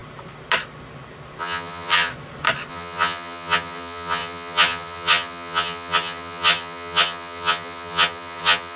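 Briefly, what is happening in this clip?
Kitchen knife chopping garlic on a wooden cutting board.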